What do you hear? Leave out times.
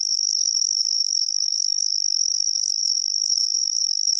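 Continuous high-pitched insect chorus: a steady, unbroken shrill trill that does not change in pitch or level.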